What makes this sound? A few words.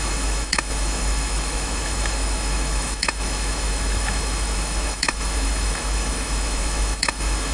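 computer mouse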